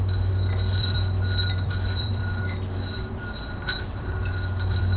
Soundscapes > Urban
metal tubes concrete
Small small metal tube softly brushed against concrete. Recorder with a Zoom h1n.
brushed, metal, tube